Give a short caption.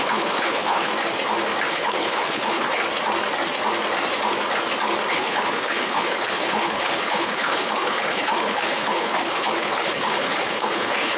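DXDC15A coffee bag packing machine running at speed: a steady, rapid clatter of many small metallic clicks, pulsing in a regular rhythm.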